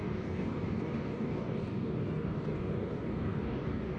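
Large car ferry's engines running, a steady low rumble with a faint hum over it.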